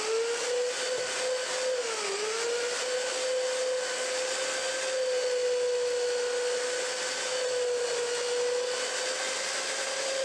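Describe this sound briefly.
Electric drill with a paddle mixer stirring dry clay-sand stove mortar mix into water in a bucket.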